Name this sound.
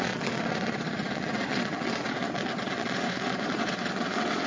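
mini bike engine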